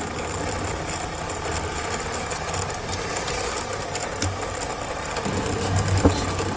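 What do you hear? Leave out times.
Small scattered clicks and taps from hands working a two-part silicone rubber mold, over a faint steady hum.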